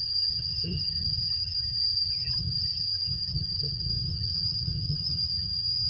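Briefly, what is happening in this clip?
Insects trilling in one steady, high continuous tone.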